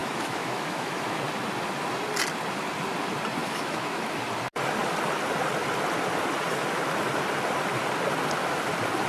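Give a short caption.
A shallow stream rushing over rocks, a steady wash of water, with a few brief dropouts where the sound cuts out for an instant.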